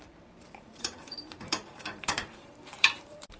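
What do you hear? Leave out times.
Hand tools working on a Toyota Tacoma's front suspension: a run of metal clinks and clanks as pliers, wrenches and a pitman arm puller work the tie rod castle nut and tie rod end.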